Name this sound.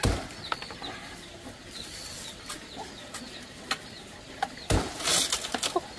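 banana harvesting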